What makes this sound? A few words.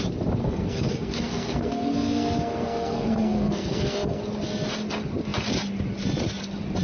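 chainsaw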